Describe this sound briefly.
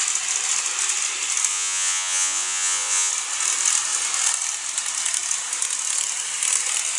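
KATO 381 series Yakumo model train running on its track.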